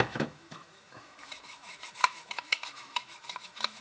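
Portafilter's plastic handle being scrubbed with a toothbrush in a plastic tub of cleaning solution. A short noisy burst at the start is followed from about halfway in by a quick run of small scrapes and clicks, a few a second.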